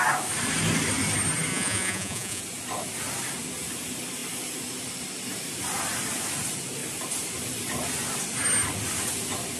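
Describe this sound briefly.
Full-servo eight-colour pad printing machine running.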